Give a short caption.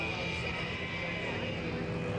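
Several ATV engines revving hard, rising and falling unevenly as the quads churn through deep mud.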